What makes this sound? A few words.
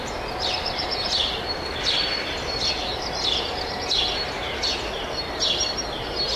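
hummingbird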